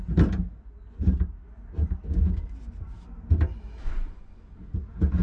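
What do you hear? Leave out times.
A series of irregular knocks and clunks from work on a garbage disposal being fitted under a kitchen sink, the unit and parts knocking against the mounting and cabinet.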